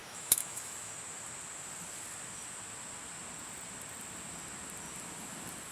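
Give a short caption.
Steady breathy blowing onto smouldering tinder, coaxing the embers under a small twig teepee into flame.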